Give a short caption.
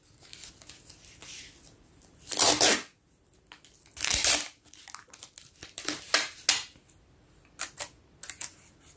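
Clear adhesive tape being pulled off its roll in several short rasping pulls, with paper rustling and small taps between.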